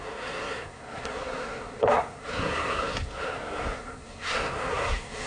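A man breathing heavily and unevenly close to a clip-on lavalier mic while he works at the tire plug tool, with one short sharp sound about one and a half seconds in.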